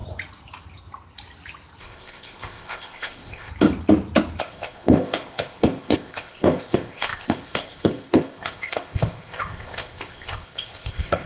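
A large knife blade stirring and mashing cigarette butts soaked in water in a plastic bucket: water sloshing and splashing, with repeated sharp knocks of the blade in the bucket, several a second from about three and a half seconds in.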